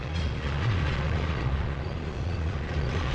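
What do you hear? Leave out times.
Double-stack intermodal freight cars rolling past: a steady low rumble of wheels on rail.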